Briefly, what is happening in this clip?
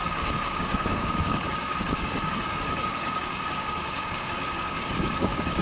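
Small engine on a wheeled concrete-pipe cutting machine running steadily, with a steady high whine over its rumble.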